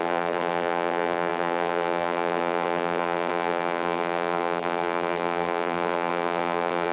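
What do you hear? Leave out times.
Jet aircraft in flight: a steady, even rushing noise with faint high whines held over it.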